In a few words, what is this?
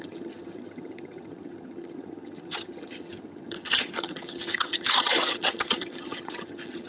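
paper wrapper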